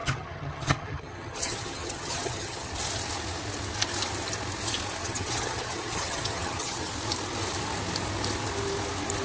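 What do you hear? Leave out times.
Knife clicks on a wooden cutting board.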